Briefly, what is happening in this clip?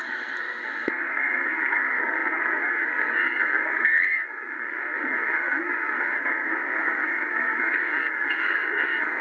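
Receiver audio from a Cobra 148 GTL CB radio converted with a DDS VFO kit, tuned around 7.11–7.13 MHz: steady band hiss and static.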